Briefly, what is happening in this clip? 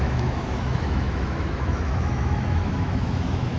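Road traffic: cars passing on the street, a steady low rumble of engines and tyres with no single vehicle standing out.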